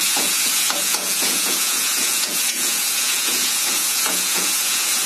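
Chopped tomatoes and onion frying in oil in a kadhai, a steady sizzling hiss, while a steel spoon stirs and presses them in repeated scraping strokes against the pan, mashing the tomatoes down into the masala.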